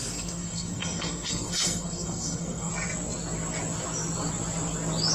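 Steady high-pitched insect drone, with a few sharp clicks between a half and one and a half seconds in and a couple of short rising chirps near the end.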